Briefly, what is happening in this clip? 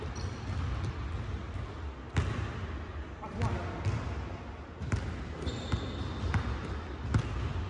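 Basketball being dribbled and bounced on a hardwood gym floor, with sharp repeated strikes and brief high-pitched sneaker squeaks as players cut and stop.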